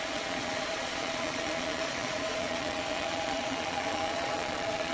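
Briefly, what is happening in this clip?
Large band sawmill running, its blade cutting lengthwise through a big log.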